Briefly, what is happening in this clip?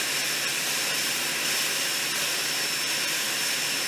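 Aircraft de-icing truck spraying de-icing fluid onto a wing, heard as a steady loud rushing hiss over a constant drone of machinery, with a thin high-pitched whine running through it.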